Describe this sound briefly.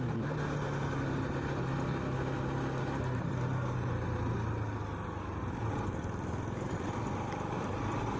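Kawasaki Rouser 200NS single-cylinder engine running under way, with wind and road rush heard from the moving bike.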